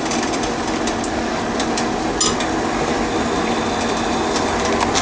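Coconut-milk sodhi simmering in an uncovered stainless-steel pot: a steady, soft bubbling hiss over a low hum, with one sharp metallic clink about two seconds in.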